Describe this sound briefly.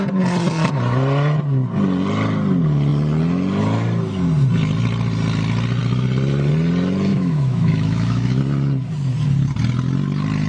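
Car engine revving up and easing off over and over.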